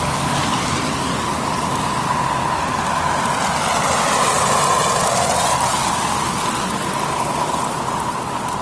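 Vehicle traffic on a cold, snow-packed city street: tyre and engine noise swells as a vehicle approaches, peaks about four and a half to five and a half seconds in, then fades. A steady high hum runs underneath.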